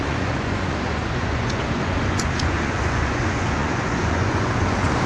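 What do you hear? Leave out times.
Steady city road traffic noise.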